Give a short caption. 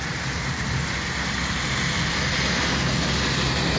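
Traffic on a wet highway.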